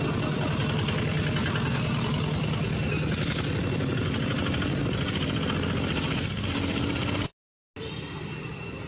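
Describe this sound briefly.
Loud, steady outdoor background noise: a low engine-like rumble under a steady high-pitched whine.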